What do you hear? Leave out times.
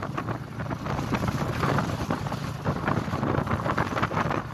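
Steady rushing noise of a motorcycle ride on a gravel road: wind on the microphone mixed with the engine and tyres on gravel, swelling and dipping in level.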